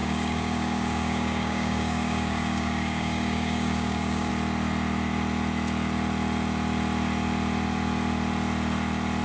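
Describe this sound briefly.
A small engine running steadily.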